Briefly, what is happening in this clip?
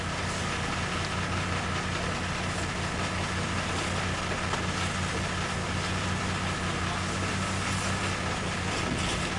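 Engine-driven high-pressure fire pump running steadily under load.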